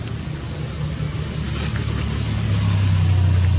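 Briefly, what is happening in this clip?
Outdoor ambience: a steady low rumble, like a distant engine, under a continuous high-pitched insect whine, with a few faint ticks.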